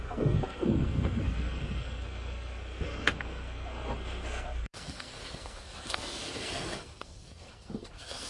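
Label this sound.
snow shovel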